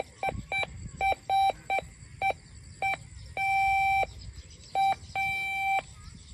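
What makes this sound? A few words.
metal detector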